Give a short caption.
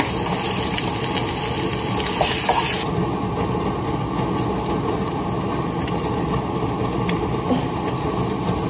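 Chopped vegetables sizzling in hot oil in a frying pan as they are stir-fried.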